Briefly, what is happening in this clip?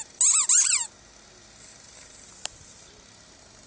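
Rubber squeaky toy squeaking as a puppy chews it, in four bursts of quick squeaks.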